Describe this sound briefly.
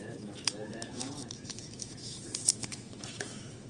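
Trading card being slid into a soft plastic penny sleeve and a rigid plastic toploader.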